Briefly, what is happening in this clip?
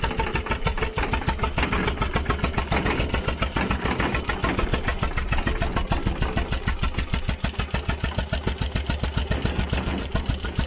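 Fair-Mor 10-20 tractor's engine running steadily at idle with an even firing beat.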